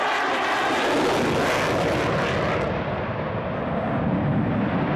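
Loud jet noise from an F-22 Raptor's twin Pratt & Whitney F119 afterburning turbofans as the fighter flies its display. It is a steady rushing roar, and its highest hiss cuts off about two and a half seconds in while the lower rumble carries on.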